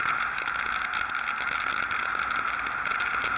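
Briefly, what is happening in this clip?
Steady rush of hurricane wind and driving rain on a camera mounted outside a moving pickup truck.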